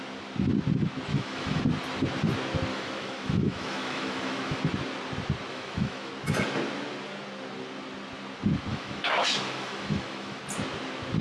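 Electric fan running steadily, a constant whooshing with a faint hum. Over it come scattered soft knocks and two louder sharp clatters, about six and nine seconds in, the second the loudest.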